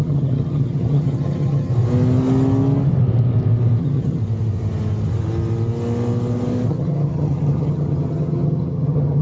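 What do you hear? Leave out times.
BMW R1200 GSA's boxer-twin engine running hard through a series of bends. Its pitch climbs under throttle, drops suddenly a few times, and sweeps down and back up as the bike slows and pulls away again.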